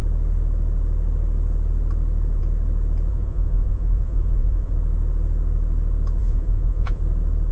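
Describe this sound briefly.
Cabin sound of a Mercedes-Benz S320 CDI's 3.0-litre V6 diesel and the road under way: a steady low rumble at cruise.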